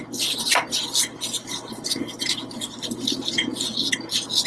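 Irregular scratchy rustling of a plastic-gloved hand rolling an egg-dipped coxinha in cornmeal in a plastic tub, with a sharper click about a second in.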